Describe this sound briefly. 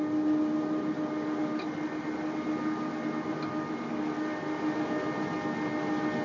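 Tour boat's engine running at a steady cruising drone, with a rushing noise under it.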